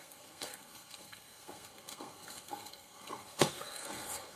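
Close-up eating sounds of spicy instant noodles being slurped and chewed, with soft scattered clicks of a fork in a plastic bowl and one sharp, louder click about three and a half seconds in.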